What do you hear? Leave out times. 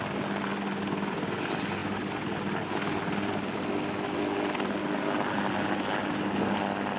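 Bell AH-1Z Viper and UH-1Y Venom helicopters running on the ground with their rotors turning: a steady turbine hum and rotor noise.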